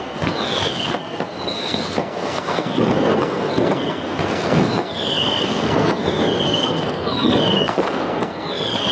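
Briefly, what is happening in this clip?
New Year's Eve fireworks all around: firecrackers and rockets banging and crackling without a break.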